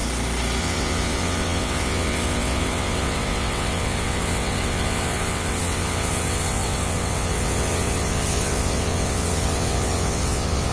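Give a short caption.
Wood-Mizer LX25 portable band sawmill running.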